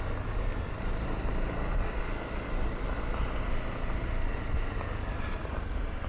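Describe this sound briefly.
Honda CRF250 Rally's single-cylinder engine running at a steady pace while riding a gravel dirt road, with a steady rushing noise of wind and tyres on loose gravel over it.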